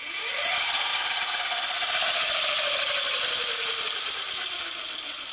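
A 1000-watt, 1⅓ hp electric scooter motor and its chain drive running under throttle. A loud whine rises quickly in pitch in the first second, then sinks slowly over the following seconds, over a steady rattling hiss from the drive.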